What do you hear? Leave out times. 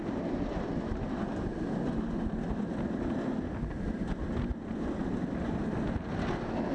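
Bolliger & Mabillard steel inverted roller coaster train running at speed: a loud, steady roar of wheels on track and wind rushing over the microphone.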